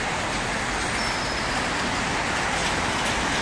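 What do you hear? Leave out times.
Steady city road traffic noise.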